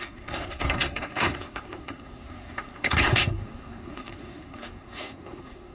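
A door being handled and shut, with knocks and footsteps as someone walks into a room; the loudest knock comes about three seconds in.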